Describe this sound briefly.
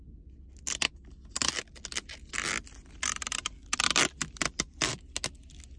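Protective plastic film being peeled off a new car's glossy gear-selector and console trim: crackling and crinkling in clusters of sharp little rips, with quiet stretches between. A low steady hum sits underneath.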